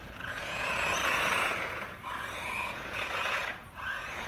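RC monster truck driving on asphalt, its motor and tyres heard in two swells of noise, the first peaking about one and a half seconds in and the second around three seconds in.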